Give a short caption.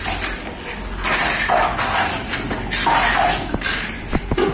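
Trowel scraping and dabbing cement mortar into the gap above a granite window frame, in irregular strokes with small clicks.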